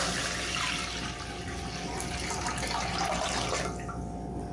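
Water poured from a glass jug into a metal kadhai, splashing onto the metal. The flow is loudest at first, then thins and fades away a little before the end.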